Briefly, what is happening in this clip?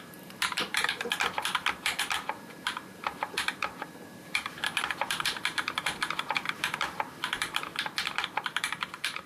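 Typing on a custom Canoe Gen 2 mechanical keyboard with lubed 67 g Tangerine linear switches on an aluminium plate and GMK keycaps.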